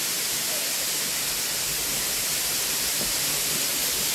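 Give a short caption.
Tall plunge waterfall: water falling down a cliff face and splashing at its base, a steady, even hiss heaviest in the high range.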